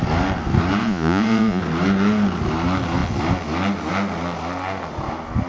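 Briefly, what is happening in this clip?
Gasoline model-aircraft engine, the O.S. 33 cc two-stroke of an aerobatic RC plane, running in flight.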